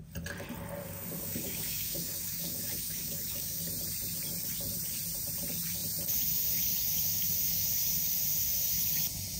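Mickey Mouse–shaped bath fizzer dissolving in a glass bowl of water: a steady fizzing hiss of fine bubbles, a little louder for a few seconds past the middle.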